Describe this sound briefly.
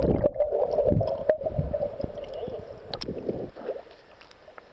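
Water splashing and gurgling as the microphone plunges under the surface.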